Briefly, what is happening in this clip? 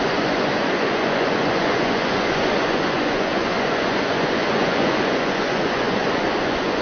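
Small ocean waves washing onto a sandy beach: a steady rushing hiss of surf that swells only slightly.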